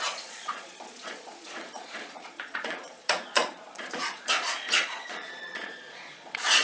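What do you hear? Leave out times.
Steel spoon stirring and scraping through masala in a non-stick kadai, with a light sizzle as tamarind pulp is mixed into the hot fried spices.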